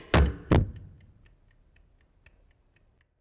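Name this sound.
gas burner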